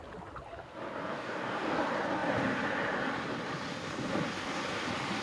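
Steady rushing noise of wind and lapping water on a sandy river shore, starting about a second in.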